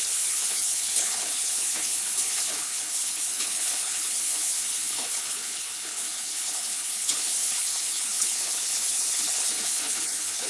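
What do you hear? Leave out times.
Spice paste, potatoes and tomato sizzling in hot oil in a metal kadai, with a steady frying hiss, stirred with a spatula that scrapes and clicks against the pan now and then. This is the koshano stage, the masala fried down in the oil.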